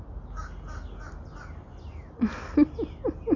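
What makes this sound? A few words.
kitten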